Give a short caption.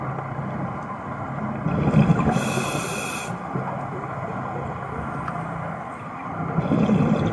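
Scuba diver breathing through a regulator underwater, about seven breaths.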